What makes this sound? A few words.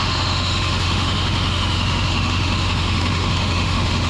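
diesel truck engine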